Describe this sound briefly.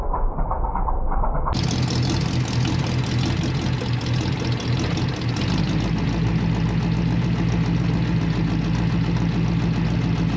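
Chevrolet 350 V8 with headers and dual exhaust in a 1963 Chevrolet C-10 pickup, running steadily.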